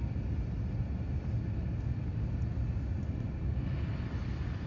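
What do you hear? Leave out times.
Steady low rumble of engines and rushing air inside a jet airliner's cabin on final approach to landing.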